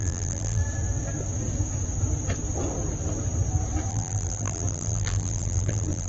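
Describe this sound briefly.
Insects, crickets or cicadas, trilling as one steady high-pitched buzz, with scattered light knocks and rustles over it.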